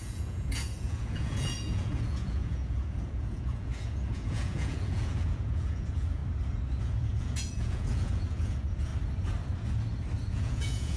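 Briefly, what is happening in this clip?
Double-stack intermodal freight train's well cars rolling past with a steady low rumble of wheels on rail.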